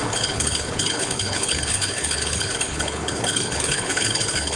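A metal utensil stirring a yogurt-and-cream sauce in a bowl, with many quick, irregular light clinks against the bowl.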